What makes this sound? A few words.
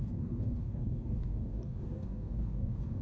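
car interior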